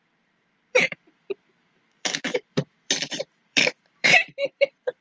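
A woman laughing helplessly in short, breathless bursts and gasps after about a second of silence, breaking into loud laughter near the end.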